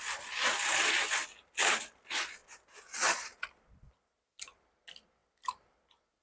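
Close-miked ASMR eating sounds of a man chewing bánh ít lá gai, a soft glutinous-rice cake. A dense stretch of noise lasts about two seconds, three louder chews follow, then a few faint clicks.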